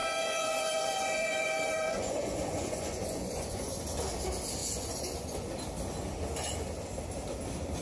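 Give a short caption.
A train horn gives a short toot.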